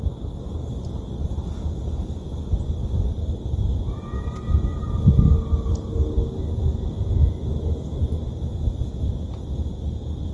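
Low, uneven rumble of wind on the microphone outdoors, with a faint drawn-out tone about three and a half to five and a half seconds in.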